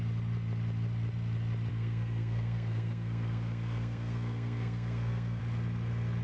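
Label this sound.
excavator engine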